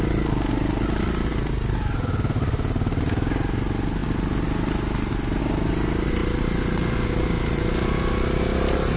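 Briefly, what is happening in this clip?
Trial motorcycle engine running at low revs while ridden slowly over rough ground, its pitch rising and falling with small throttle changes.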